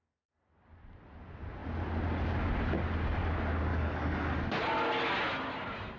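Car crash: a rising rush of noise as a vehicle comes on, then one loud impact near four and a half seconds in, followed by metallic clanging that rings and fades away.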